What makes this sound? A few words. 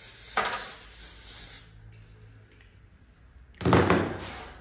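spray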